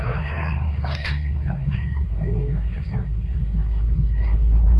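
Suzuki XL7's four-cylinder engine idling with a steady low rumble that grows louder near the end, with a sharp click about a second in.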